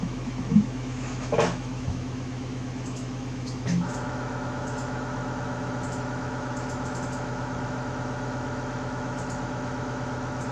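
A couple of sharp clicks, then about four seconds in a steady buzzing hum of several tones sets in and holds, from amateur radio station gear while it transmits an MSK144 meteor-scatter signal.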